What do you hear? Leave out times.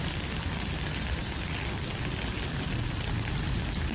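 Steady rain falling on puddles and wet ground: an even hiss with occasional louder individual drips.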